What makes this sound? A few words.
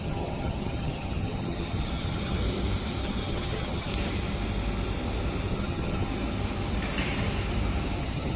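shielding gas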